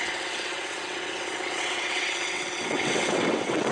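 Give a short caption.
Cat Challenger MT765C tracked tractor's diesel engine running steadily under load as it pulls a cultivator, a constant drone at even revs with a few short louder rushes of noise over it.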